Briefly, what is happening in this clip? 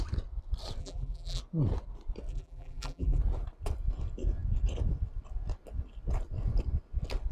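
Close-miked chewing of crispy chicharon bulaklak (deep-fried pork mesentery), with many sharp crackling crunches over steady mouth sounds.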